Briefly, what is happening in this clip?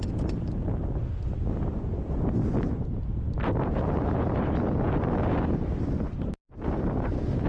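Strong wind buffeting the microphone.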